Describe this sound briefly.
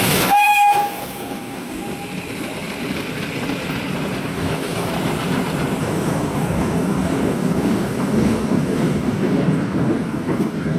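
A Pt47 steam locomotive running past with a passenger train.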